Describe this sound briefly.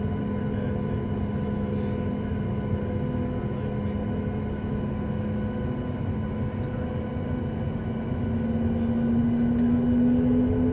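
Boeing 737 MAX 8's CFM LEAP-1B turbofan engines heard from inside the cabin while taxiing: a steady hum and whine over a low rumble.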